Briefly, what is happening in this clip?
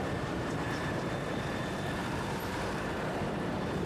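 Bell 412 military helicopter flying past: the rapid beat of its four-bladed main rotor over the hiss of its turbine engines, loud and steady.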